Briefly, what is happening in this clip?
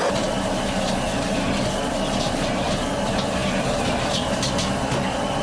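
Steady whirring and hiss of a roast-duck kitchen, broken into several short cuts.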